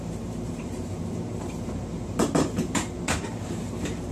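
Four sharp clacks and knocks in quick succession, about halfway in, as plastic seasoning shakers and spice jars are handled and set down on a tabletop.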